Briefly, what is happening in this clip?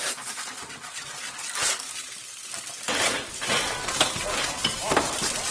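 Many short clinks and clatters of small hard objects being handled.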